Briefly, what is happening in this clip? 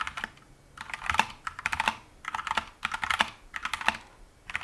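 Fast touch-typing on a Havit KB487L mechanical keyboard with linear red-style switches: a rapid, continuous run of key clacks at about 68 words per minute, broken by a few brief pauses.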